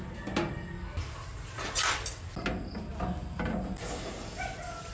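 Metal clatter of an electric oven's wire rack and baking tray being handled inside the cavity, with one sharp clank about two seconds in.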